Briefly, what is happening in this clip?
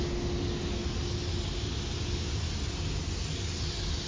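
Gravity-feed paint spray gun hissing steadily as it lays paint onto a motorcycle fender, over a constant low hum and rumble.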